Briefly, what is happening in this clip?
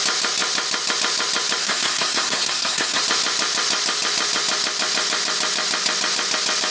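Air-over-hydraulic jack on a shop press pumping, a rapid, even mechanical pulsing that runs steadily, as the ram pushes an old shaft out of a cast-iron flat belt pulley hub under load.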